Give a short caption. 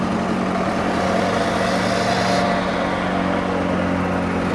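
Construction machinery engines running steadily on a paving site, a diesel-type hum.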